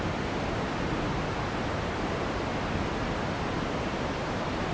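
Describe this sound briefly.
White noise from the EaganMatrix played through a single-pole low-pass filter with resonance raised: a steady hiss, the resonance barely noticeable in this filter.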